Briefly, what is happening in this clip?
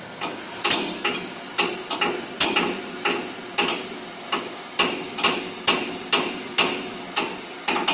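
Hammer blows on the steel wheel hub of a truck, driving at a bearing cone that is stuck and will not come out while the hub is heated by a gas torch.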